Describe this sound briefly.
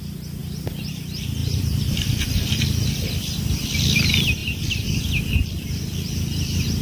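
Small birds chirping.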